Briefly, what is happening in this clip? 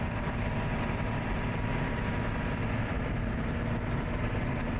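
Steady engine and tyre noise of a moving road vehicle, heard from inside its cabin, with a constant low engine hum.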